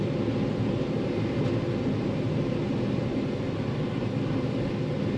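Combine harvester running steadily while harvesting corn, an even low rumble with little in the higher range.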